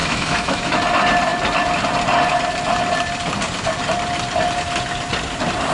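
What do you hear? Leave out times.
Historic steam traction engines running close by.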